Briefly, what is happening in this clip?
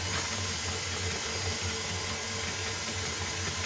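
KitchenAid stand mixer running steadily, its flat beater turning a crumbly flour-and-oil dough mix in the stainless steel bowl, with an even motor hum.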